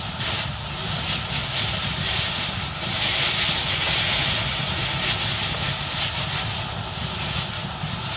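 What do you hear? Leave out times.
A large aluminium pot of soup simmering on the stove: a steady hiss with a low rumble underneath and faint irregular ticks.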